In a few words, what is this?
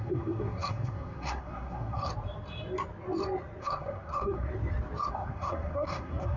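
scissors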